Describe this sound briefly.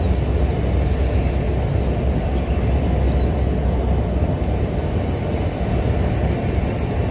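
Outdoor riverside ambience.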